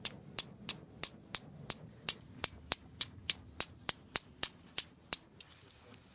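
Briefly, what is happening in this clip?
Steel striker struck repeatedly against flint to throw sparks for lighting tinder.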